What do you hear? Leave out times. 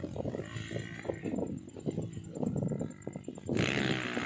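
Honda CRF150 dirt bike's single-cylinder four-stroke engine revving up and down as it is ridden through corners, its pitch climbing and dropping with each throttle change.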